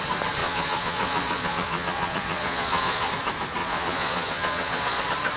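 Steam locomotive hauling its train away in the distance: a steady hiss of steam, with many faint clicks and ticks through it.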